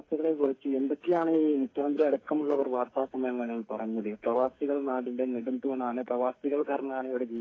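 Only speech: one person talking steadily over a telephone line, with the thin, narrow sound of a phone call.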